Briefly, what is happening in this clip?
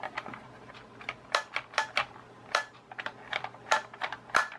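Irregular sharp plastic clicks and taps from handling a toy remote-control transmitter and working its sticks and switches.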